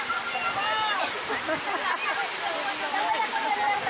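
Several people calling and shouting in high voices, with one long held call about three seconds in, over a steady rush of surf breaking on the beach.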